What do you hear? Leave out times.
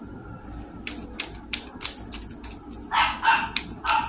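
A deck of tarot cards shuffled by hand: a steady run of sharp clicks and taps as the cards slap together.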